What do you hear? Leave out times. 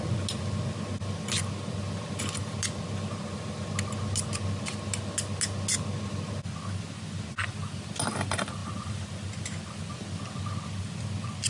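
Small metal spoon scraping and clinking against a miniature steel wok as rice is stirred in it, in scattered light clicks, over a steady low hum.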